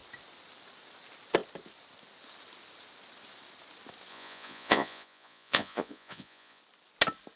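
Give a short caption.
A small axe splitting kindling on a wooden chopping block.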